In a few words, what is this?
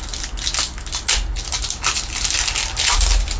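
foil wrapper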